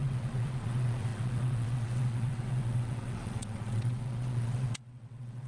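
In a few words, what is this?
boat engine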